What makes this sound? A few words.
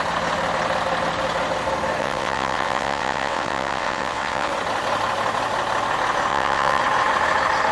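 tram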